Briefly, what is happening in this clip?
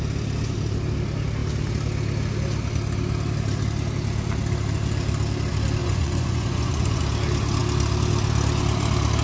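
Antique farm tractor engines running steadily as a parade of tractors drives past.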